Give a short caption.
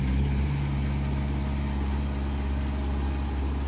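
Diesel engine of heavy earthmoving equipment running steadily.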